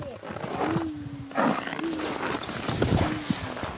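A voice holding one long, steady low note for about three seconds, over rustling and knocking as someone moves through the canvas tent's door.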